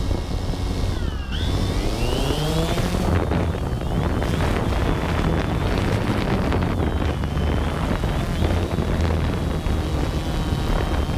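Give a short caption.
DJI Phantom 2 quadcopter's electric motors and propellers, heard from the GoPro mounted on the drone: a loud steady buzz with a high whine.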